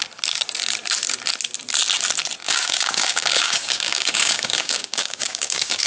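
Foil trading-card pack wrapper being torn open and crinkled by hand: a dense, crackly rustle of many quick clicks that fades out near the end.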